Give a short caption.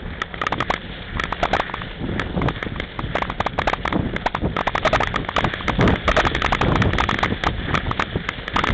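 Mountain bike ridden over a snow-covered track: a dense, irregular clatter of the bike jolting over bumps and its knobby tyre on the snow, with wind buffeting the microphone.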